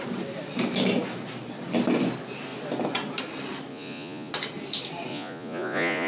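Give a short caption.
Wooden toy trains knocked and pushed along a wooden toy railway track.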